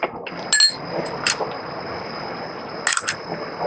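About four sharp clinks of a metal spoon against small glass bowls and a metal wok, the last two close together about three seconds in.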